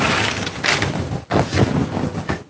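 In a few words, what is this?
scissors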